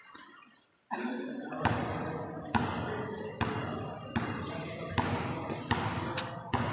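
A basketball being dribbled on a hard court, each bounce a sharp slap with a short echo in a large gym, coming about once a second. The sound fades almost to silence at the start and comes back about a second in.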